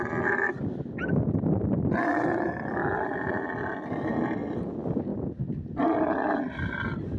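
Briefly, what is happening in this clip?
Male camel in rut, frothing at the mouth, calling loudly while mounting a couched female.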